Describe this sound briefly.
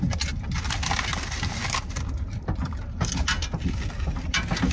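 Wavy potato chips being chewed by a man and a Belgian Malinois, with many irregular crisp crunches over a low steady rumble.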